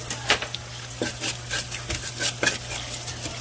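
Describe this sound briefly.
Water running, as from a tap or hose, over a steady low hum.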